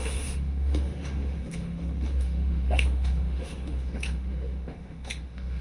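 Close-up eating sounds: chewing and soft mouth clicks while eating rice and boiled radish by hand, with scattered light ticks of fingers on a steel plate. A steady low rumble lies underneath and is the loudest part.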